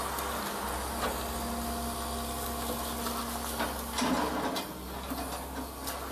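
Excavator running during a house demolition: a steady low engine rumble with a held, even hum, and a short louder clunk about three and a half seconds in.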